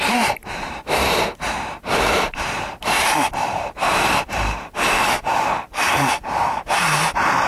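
An animal breathing heavily and rapidly in short, noisy puffs, a louder and a softer breath alternating about once a second.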